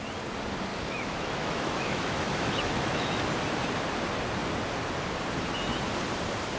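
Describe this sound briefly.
Steady outdoor background noise, a soft even hiss.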